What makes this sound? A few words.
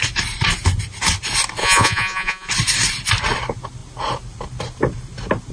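paper pages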